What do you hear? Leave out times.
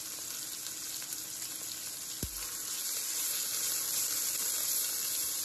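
Sliced red onions and green chillies sizzling in hot oil in a stainless steel pot as they sauté and begin to soften.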